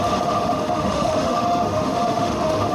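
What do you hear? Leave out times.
Electric bakery stand mixer running steadily as its beater whips butter cream icing in a steel bowl: an even motor hum with a constant mid-pitched whine that does not change.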